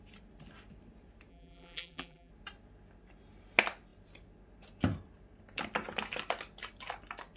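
Wooden spoon stirring mayonnaise in a stainless steel bowl, knocking and scraping against the metal in a quick run of clicks over the last couple of seconds. A few single taps and clicks come before it, as the mayonnaise squeeze bottle is handled over the bowl.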